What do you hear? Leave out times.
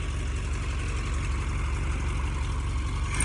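1969 VW Beetle's air-cooled flat-four engine running at idle.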